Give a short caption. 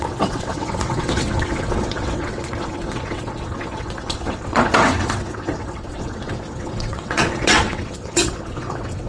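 A steel ladle clanks and scrapes against a stainless-steel kadai as mushrooms are stirred into the simmering chicken gravy: about ten sharp knocks at uneven intervals.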